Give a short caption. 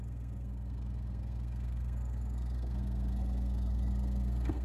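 Mack LE garbage truck's diesel engine running, throttling up and down as the Heil rear loader works its hydraulic packer.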